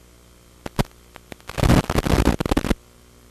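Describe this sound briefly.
Audio channel of an analog FPV video link: a steady hiss with a low hum, broken by several short, loud bursts of static as the radio signal breaks up during the flight.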